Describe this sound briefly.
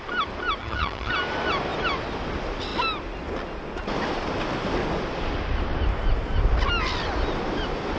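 Surf and wind against the sea wall make a steady wash. Over it, gulls call.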